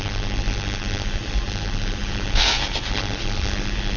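Loud, steady electrical mains hum picked up by the recording microphone. About halfway through comes one short burst of noise followed by a few quick clicks.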